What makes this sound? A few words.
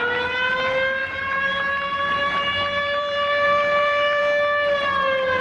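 siren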